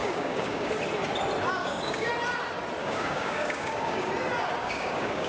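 Fencers' shoes squeaking and stamping on the piste during footwork, over the steady murmur of voices in a large, echoing hall, with a few sharp clicks.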